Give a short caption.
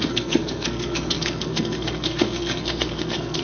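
A corgi mouthing and nibbling a whole egg, with dense, rapid small clicks and scrapes of teeth on eggshell over a steady low hum.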